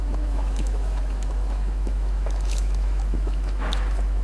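A person eating up close: chewing, with small clicks and smacks scattered through and a short noisy rustle about four seconds in, over a steady low hum.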